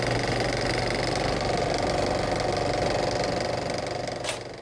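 A loud, steady, rapidly pulsing buzz that fades away near the end, with a single sharp click just before it dies out.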